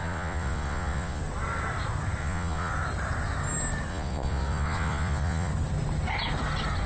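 Rooks cawing in short harsh calls, a louder call just after six seconds in, over a steady low background hum.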